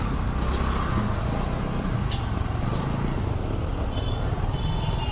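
Steady riding noise from a Honda Dio scooter moving through city traffic: engine and a constant low wind rumble on the camera microphone, with the surrounding traffic around it.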